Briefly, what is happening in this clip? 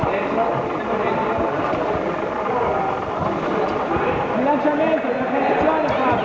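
Crowd of spectators talking over one another in a hall, a steady babble of many voices, with a few soft thuds among them.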